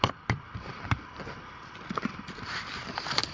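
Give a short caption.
Short plastic clicks and knocks as the air valves and valve caps of an inflatable boat are handled and pressed shut.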